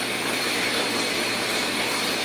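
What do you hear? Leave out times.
Steady rushing background noise with a low steady hum underneath.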